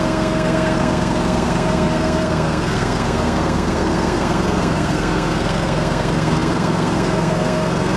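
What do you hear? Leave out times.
A gas string trimmer running.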